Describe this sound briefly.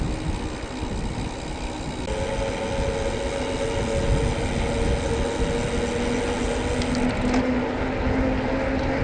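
Bicycle being ridden: wind buffeting the microphone over a steady hum from the wide tyres rolling, the hum's pitch drifting slightly as the speed changes.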